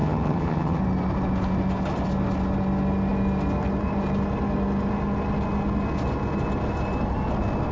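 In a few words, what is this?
engine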